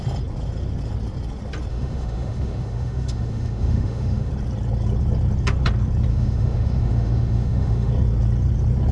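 A fishing boat's engine running steadily under way, a low hum as the boat motors back onto the fishing spot after drifting off it. A few light clicks sound over it.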